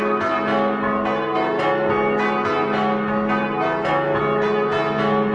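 Simulated peal of four swinging church bells struck in a falling order, smallest to largest, about three strokes a second. They are three 1929 bells tuned C♯4, E4 and F♯4, plus an added smallest bell on A♭4.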